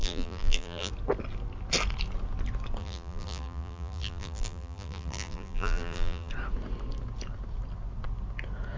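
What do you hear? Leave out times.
Cooked crayfish shells cracking and crunching as they are pulled apart and peeled by hand: irregular sharp cracks, with some chewing.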